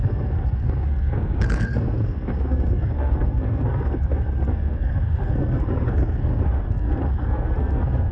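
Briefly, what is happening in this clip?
Wind buffeting the microphone of a handlebar-mounted camera on a moving road bike, a steady low rumble.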